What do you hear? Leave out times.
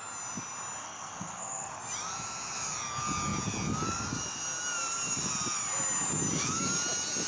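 Electric motor and propeller of a UMX Turbo Timber ultra-micro RC plane whining in flight as it makes a low pass, its pitch dipping and rising several times.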